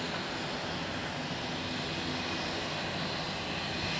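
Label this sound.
aircraft engine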